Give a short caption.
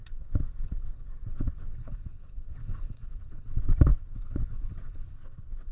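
Mountain bike being ridden over a rough cross-country trail: a constant low rumble of wind on the microphone, with irregular knocks and rattles from the bike hitting bumps.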